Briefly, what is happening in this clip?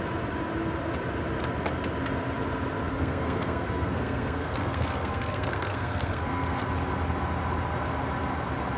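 Amtrak Sunset Limited passenger train heard from inside a car as it pulls slowly out of the station: a steady low rumble and hum with a steady high whine over it, and faint clicks now and then.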